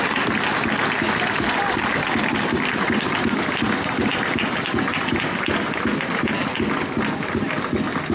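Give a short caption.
Spectators clapping steadily, mixed with crowd voices, at a baseball ground after a home-team win.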